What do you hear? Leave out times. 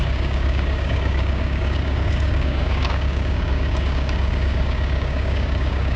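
1969 McCormick 434's 2.5-litre four-cylinder diesel engine running steadily under load, pulling a two-furrow mounted plough through the soil.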